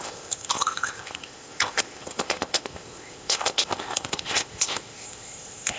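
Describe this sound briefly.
Metal clinks and knocks of a Bialetti aluminium moka pot being handled and put together, its parts tapping against each other and a metal surface.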